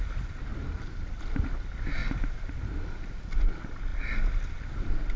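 Rowing eight under way at a steady rate, heard from the cox's seat: about once every two seconds a knock of oars turning in their gates, followed by the rush and splash of the blades. A low wind rumble on the microphone runs underneath.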